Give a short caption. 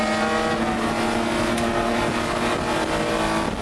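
In-cabin sound of a Pro3 race car's BMW E30 2.5-litre straight-six running hard.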